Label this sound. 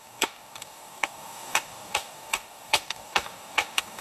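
axe chopping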